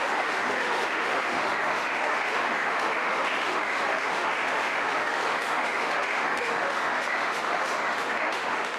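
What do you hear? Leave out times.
The last harp notes fade out.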